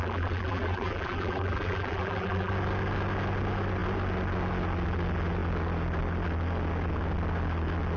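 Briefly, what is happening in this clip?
Heavy bus diesel engine running steadily at road speed, a loud, even, low drone.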